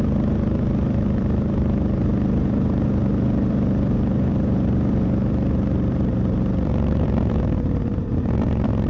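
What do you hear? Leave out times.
Triumph Scrambler 1200 XC's 1200 cc parallel-twin engine, heard from the rider's seat.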